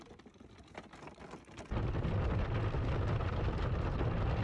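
Wooden dog cart rolling over a dirt and gravel yard. From about two seconds in there is a loud, steady rumble and rattle from the wheels and frame.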